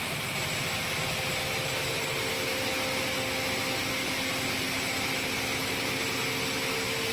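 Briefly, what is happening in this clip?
Ship's emergency diesel generator running steadily: a constant machinery noise with a few steady tones held through, with no change in speed.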